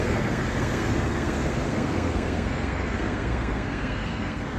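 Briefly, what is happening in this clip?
Steady road traffic noise from passing cars.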